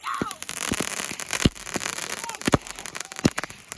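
Consumer fireworks going off. A hissing, crackling spray runs for the first couple of seconds, with several sharp bangs about a second apart.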